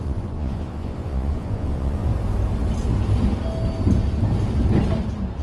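City bus driving, heard from inside the passenger cabin: a steady low rumble of engine and road noise.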